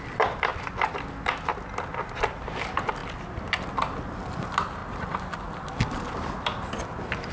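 Hand ratchet clicking on its back-strokes as the rear mounting bolt of an EGR valve is run in on a long socket extension. The clicks are sharp and irregular, two or three a second at first and fewer later.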